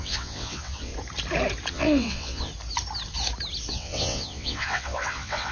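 River water trickling and splashing against the side of a boat, with a short falling cry about two seconds in and a quick series of short high chirps a little later.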